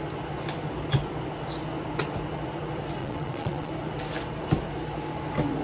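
Pokémon trading cards being handled and sorted on a tabletop: soft slides and a few light taps as cards are picked up and set down, over a steady low room hum.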